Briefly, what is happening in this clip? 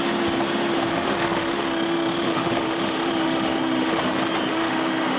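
6V53 Detroit Diesel two-stroke V6 pulling a 1972 Dodge AT4-760 prime mover along the road, heard from inside the cab along with road noise. The engine note holds steady, shifting slightly in pitch a few times.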